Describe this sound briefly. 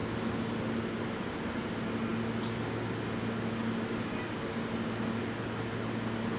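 R160A subway train standing at the platform, its onboard equipment giving a steady low hum.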